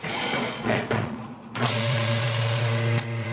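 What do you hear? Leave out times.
A few knocks and clatters.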